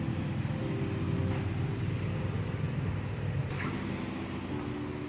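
Road traffic noise from passing vehicles, with steady low humming tones that step to new pitches every second or so.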